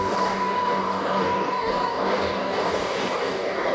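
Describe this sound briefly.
A four-wheel drive hauling on a rope to hoist a deer carcass up into a tree: a steady mechanical hum with a whine under the load.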